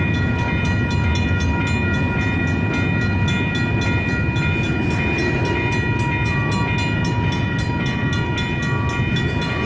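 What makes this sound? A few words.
freight train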